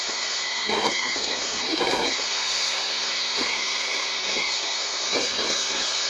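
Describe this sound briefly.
A twin-engine widebody jet's engines whining during pushback.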